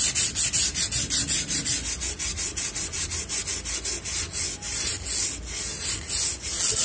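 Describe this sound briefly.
Strip of abrasive cloth rubbed back and forth by hand over a steel axe head held in a vise, a rapid run of rasping sanding strokes.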